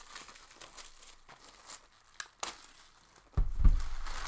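Plastic shrink-wrap being torn and crinkled off a sealed box of hockey trading cards, with a few sharp crackles. About three and a half seconds in, a sudden louder thud and rumble of handling takes over.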